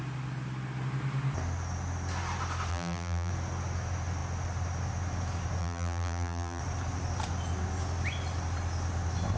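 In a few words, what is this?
chainsaw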